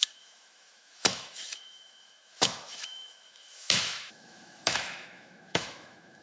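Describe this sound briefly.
An axe chopping wood.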